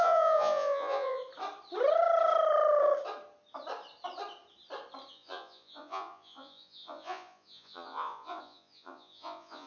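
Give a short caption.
Chickens calling.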